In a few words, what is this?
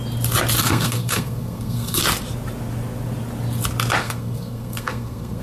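knife cutting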